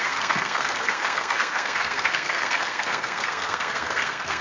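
A large audience applauding steadily, the clapping beginning to ease off near the end.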